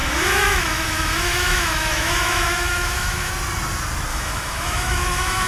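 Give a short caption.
Pirx 7 seven-inch quadcopter's Brother Hobby 2507 brushless motors and Gemfan 7-inch three-blade props droning in a hover, the pitch wavering up and down as it holds position.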